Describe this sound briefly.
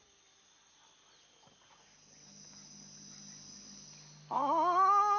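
Rainforest insects buzz steadily at a high pitch.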